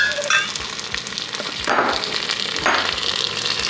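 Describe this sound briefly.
Chicken stock poured from a metal measuring cup into the hot pot of a Ninja multi-cooker, the rice sizzling as it goes in.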